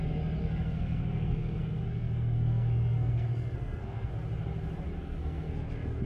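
Steady low drone of a passenger car ferry's engines, heard from the open deck, swelling a little about two and a half seconds in.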